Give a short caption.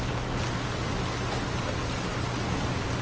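Steady rain, an even hiss with scattered drop ticks, over a low steady hum.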